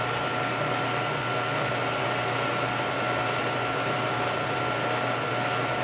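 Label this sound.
milling machine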